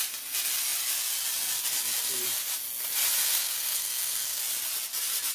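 Spark gap of a Lakhovsky multiple wave oscillator firing continuously after being turned up to full power: a steady high hiss and sizzle that swells a little midway, with a faint low hum underneath.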